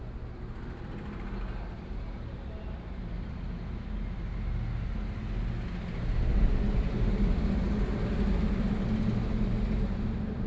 Xiangshan Dist., Hsinchu City - next to the railway
next to the railway, traffic sound, Under the elevated road, The train passes by, Binaural recordings, Sony PCM D100+ Soundman OKM II